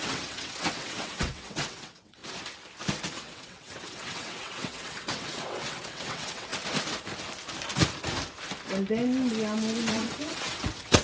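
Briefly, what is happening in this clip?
Rustling and crinkling of sarees and their wrapping being lifted, folded and handled, with sharp crackles scattered throughout.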